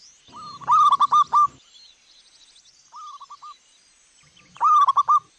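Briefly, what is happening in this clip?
Zebra dove (perkutut) cooing: a short note.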